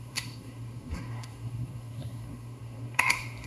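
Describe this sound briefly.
Metal parts of manual coffee grinders being handled.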